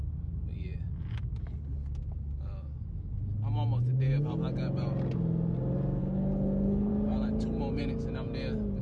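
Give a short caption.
Car cabin while driving: a steady low engine and road rumble.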